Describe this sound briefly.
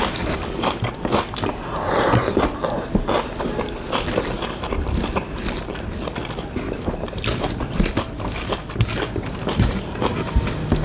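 Close-up chewing and wet mouth sounds of two people eating rice with sardines and quail eggs by hand: dense small lip-smacks and sticky clicks, with a few louder bursts.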